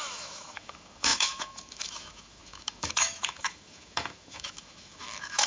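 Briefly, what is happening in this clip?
Olympus Trip AF 50's built-in film-transport motor whirring through a long motorized film rewind.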